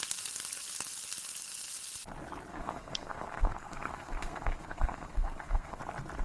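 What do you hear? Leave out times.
Hot oil sizzling and bubbling in a large iron kadhai as strands of dough deep-fry.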